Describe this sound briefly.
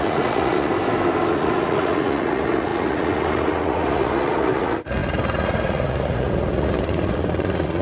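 Low-flying military helicopters overhead: loud, continuous rotor chop and engine noise, with a rapid pulsing beat.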